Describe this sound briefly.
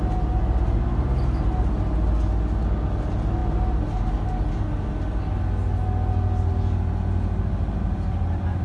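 Volvo B7RLE bus's six-cylinder diesel engine and ZF Ecolife automatic gearbox heard from inside the cabin while under way: a steady low drone whose pitch rises and falls as the bus pulls away and changes gear, with road and body rattle.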